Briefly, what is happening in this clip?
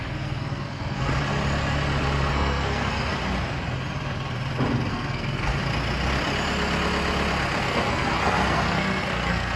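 Matbro telehandler's diesel engine running steadily, its note shifting now and then as the machine moves.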